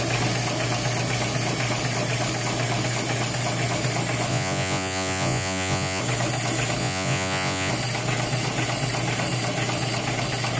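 HighTex 71008R CNC bar tacking machine sewing a stitched eye in the end of a braided rope, running with a fast, even mechanical rattle over a steady hum.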